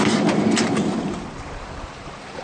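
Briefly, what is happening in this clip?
Chevy-chassis Class C motorhome engine running, heard from inside the cab as a steady low hum.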